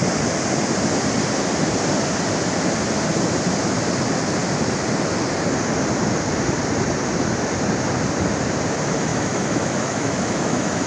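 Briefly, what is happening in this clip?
River in flood: fast, turbulent muddy floodwater rushing past, a steady, even rushing noise with no change throughout.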